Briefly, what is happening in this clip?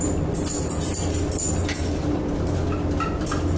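A metal utensil clinking and scraping against a food dish while eating, in scattered short clicks, over a steady low hum.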